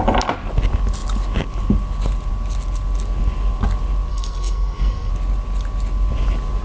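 Small handling sounds of food preparation: a light ceramic bowl knocked down onto the table with a few clicks, then soft ticks and rustles of fingers picking up greens and building a lettuce wrap. A steady thin hum runs underneath.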